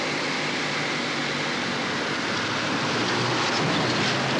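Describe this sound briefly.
Heavy dump truck engine running.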